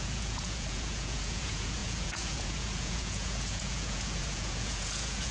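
Steady hiss of outdoor background noise, with one sharp click about two seconds in.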